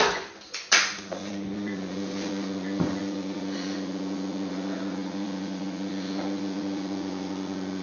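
Two sharp clicks less than a second apart as a light switch is flicked, then a steady electrical mains hum starts and holds, from the light or an extractor fan on the same switch.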